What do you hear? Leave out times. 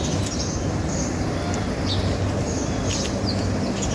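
Small birds chirping now and then, short high chirps over a steady low hum.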